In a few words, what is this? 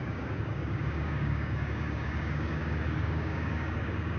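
bus engine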